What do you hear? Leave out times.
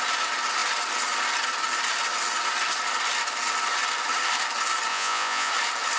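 Electric concrete mixer running steadily, its drum turning.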